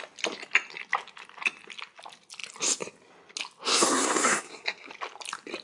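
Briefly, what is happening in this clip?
Close-miked eating of jajangmyeon, black bean sauce noodles: wet noodle slurping and chewing. There is a long stretch of continuous slurping first.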